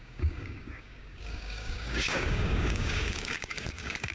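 An air-dropped bomb exploding close by about two seconds in, a loud blast with a deep rumble, followed by a rapid clatter of falling debris and gravel.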